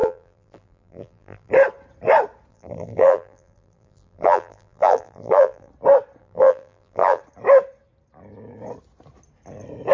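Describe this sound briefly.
Adolescent Belgian Malinois barking repeatedly in quick runs of sharp barks, with low growling between some runs. This is the barking of a fearful young dog caught between wanting the bite pillow and wariness of the handler holding it.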